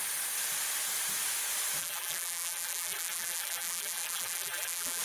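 Steam locomotive letting off steam: a steady, even hiss that holds at one level throughout.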